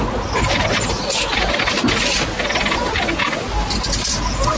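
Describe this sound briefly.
A few sharp clicks and taps as plastic spring clamps are handled on a stone tabletop, with birds calling in the background.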